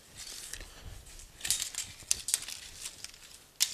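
Steel tape measure being pulled out and stretched across a steel frame: faint rustling and scraping with a few sharp clicks.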